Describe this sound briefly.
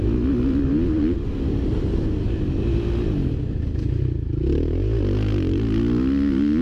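KTM 450 SX-F four-stroke single-cylinder motocross engine heard from on board, revving up and down over and over as the rider accelerates, shifts and rolls off the throttle through the track's turns and straights.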